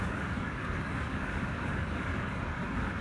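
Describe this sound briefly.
Steady road and tyre noise of a car driving at highway speed, heard from inside the car.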